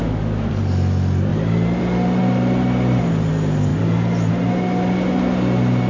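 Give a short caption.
Engine of a small ride-on manure scraper running steadily as it pushes its blade along the slatted cowshed floor. The engine note drops and climbs back a few times.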